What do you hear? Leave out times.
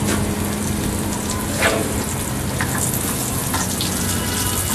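Thin chicken breast slices and butter-basted asparagus sizzling on a hot gas grill, a steady frying hiss.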